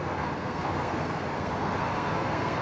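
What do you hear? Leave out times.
Diesel engines of semi-trucks running as tractor-trailers pull across a truck lot, a steady engine sound throughout.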